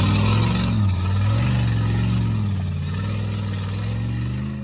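Jeep Grand Cherokee's 4.7-litre V8 revving up and down under load as it claws up a muddy slope, the engine note rising and falling repeatedly.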